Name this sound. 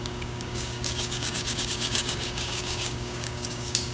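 paper rubbing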